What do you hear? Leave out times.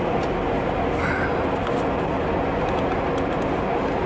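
Steady mechanical background hum and noise of a truck workshop.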